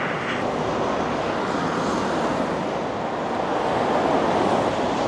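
Steady rush of heavy highway traffic passing below, heard through a DJI Mic 2 lavalier with its noise reduction on. About half a second before the end the recording switches to the Rode Wireless Pro, and the traffic rumble comes through fuller in the low end.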